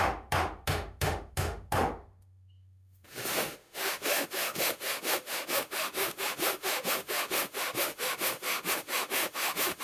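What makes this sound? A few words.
handsaw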